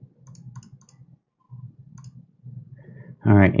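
A quick run of sharp, light clicks at the trading computer, then one more click a little after two seconds in: the order entry that puts on a short position in the stock.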